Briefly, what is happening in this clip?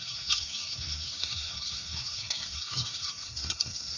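Cream sauce simmering in a frying pan over a wood fire: a steady bubbling hiss, with scattered sharp crackles from the burning wood.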